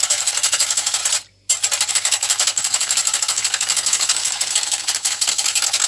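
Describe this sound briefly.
Eggs being beaten by hand in a glass bowl, the utensil clicking rapidly and steadily against the glass, with three brief pauses.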